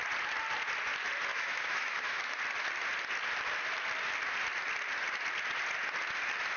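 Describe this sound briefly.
Audience applauding steadily, a dense, unbroken clapping.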